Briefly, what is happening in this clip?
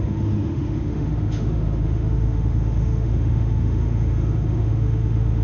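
Semi-truck diesel engine heard from inside the cab, pulling away and gathering speed.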